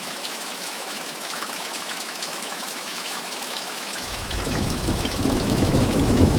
Soundscapes > Nature
Rain & Thunder on Back Porch - Edited
EDITED: Increased stereo width of original recording.
backporch, field-recording, nature, rain, storm, thunder, thunderstorm, weather